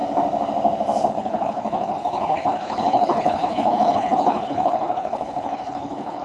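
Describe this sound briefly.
A Royal Enfield Continental GT 650's 648 cc parallel-twin engine idles steadily in neutral. It has just started on a newly fitted lithium battery after a no-start problem.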